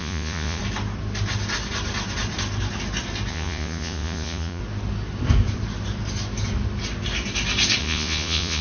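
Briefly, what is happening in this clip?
A nail file scraping over a cockatoo's toenail, faint and in stretches of repeated strokes with a few short pauses, as the overgrown nail is filed down by hand.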